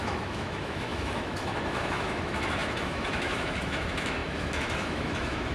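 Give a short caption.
Freight cars of Norfolk Southern train 192 rolling past at close range: a steady rumble of steel wheels on rail, with scattered sharp clicks and clunks as the wheels cross the rail joints.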